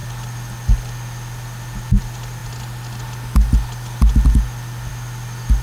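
Computer keyboard keystrokes: scattered single key presses, with a quick run of three or four about four seconds in, over a steady low hum.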